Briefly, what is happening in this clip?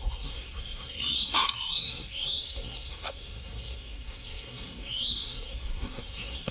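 Birds calling in repeated short chirps that drop in pitch.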